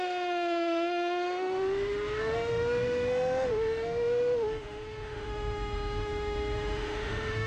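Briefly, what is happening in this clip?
2017 Yamaha YZF-R6's 600 cc inline-four engine running hard at high revs. Its pitch sags and climbs through the corners.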